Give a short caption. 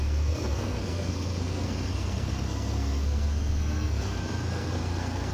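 Inside an Alexander ALX400 double-decker bus on the move: the engine and drivetrain run with a deep rumble, and their pitch rises and falls as the bus speeds up and slows.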